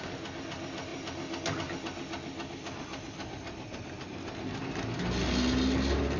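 Steady rumble of a train running on rails. A sharp click comes about one and a half seconds in, and the rumble grows louder and deeper over the last second and a half.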